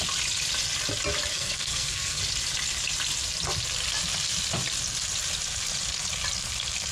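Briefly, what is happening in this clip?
Pieces of floured red snapper sizzling steadily as they fry in hot oil, with a few light knocks scattered through.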